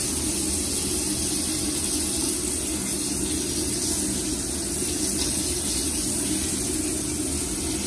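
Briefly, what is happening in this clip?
Steak sizzling steadily in a hot cast-iron skillet on a gas stove, with a steady low rumble underneath.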